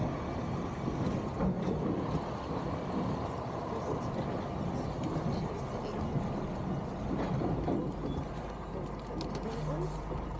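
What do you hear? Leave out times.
Truck's diesel engine running steadily at low speed, heard from inside the cab, as the lorry is manoeuvred.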